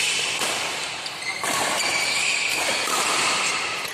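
Badminton rackets striking a shuttlecock in a fast doubles rally: about four sharp hits at uneven spacing, each ringing out in a large hall.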